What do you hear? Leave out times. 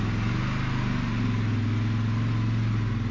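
Polaris 570 quad's single-cylinder engine running as the ATV drives off.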